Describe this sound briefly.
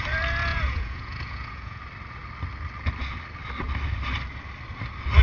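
ATV engines running at low speed, with wind rumbling on the microphone and a few sharp knocks.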